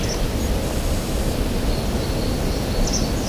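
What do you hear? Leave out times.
Small bird chirping in two runs of rapid, high-pitched chirps.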